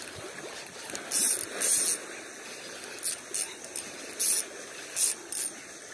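Spinning reel and line worked in short, irregular hissy bursts during a lure retrieve, over a steady wash of lapping shallow seawater.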